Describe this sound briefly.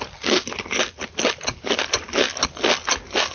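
Close-miked crunching and chewing of Kanzler crispy chicken sticks, fried until crisp and dusted with chili flakes.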